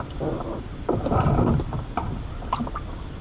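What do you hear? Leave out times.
Insects chirping in an evenly repeated high pulse.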